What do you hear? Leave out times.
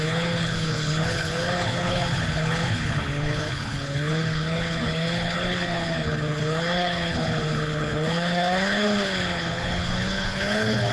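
Ski-Doo Summit snowmobile's two-stroke engine running while riding.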